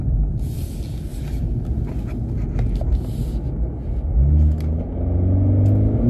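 BMW 330e's turbocharged four-cylinder petrol engine heard from inside the cabin, with the rear silencer removed. A low rumble at first, then the engine drone comes in strongly about halfway through and rises in pitch near the end as the car accelerates.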